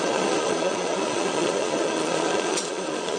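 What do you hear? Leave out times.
Chopped garlic and chilies frying in oil in a non-stick frying pan on a gas burner, over a steady mechanical hum.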